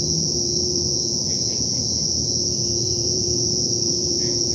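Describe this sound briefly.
Steady high-pitched cricket chorus over a constant low industrial machinery hum with a droning tone.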